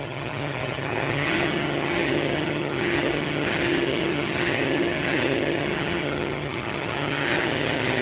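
Hino J08C six-cylinder diesel engine heard at its exhaust tailpipe, revved up and down repeatedly. These are test revs after the air compressor and injection pump have been refitted and timed.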